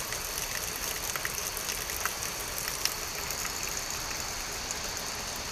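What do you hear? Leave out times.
Thin stream of water pouring from a spout and splashing steadily onto the ground among the leaves, a soft even patter with a few faint ticks.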